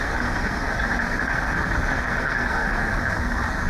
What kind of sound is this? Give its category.
Soundscapes > Nature